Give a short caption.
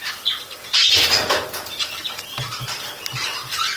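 Many budgerigars chirping and chattering steadily.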